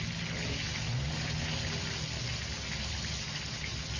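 Hot oil sizzling and crackling steadily around pieces of sultan fish deep-frying in a wok, the fish near the end of frying.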